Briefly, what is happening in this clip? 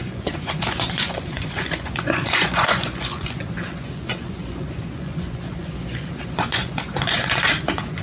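Plastic pocket pages of a card binder crinkling and rustling as baseball cards are handled and slid into the sleeves: quiet, irregular crackles scattered throughout.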